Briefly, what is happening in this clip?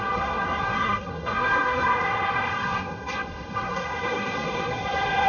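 Multi-tone horn of a ride-on miniature train locomotive sounding three long blasts, each a steady chord.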